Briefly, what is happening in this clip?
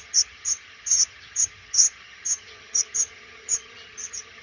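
Black redstart nestlings begging.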